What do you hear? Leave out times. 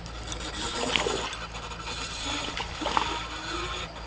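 Small creek water trickling.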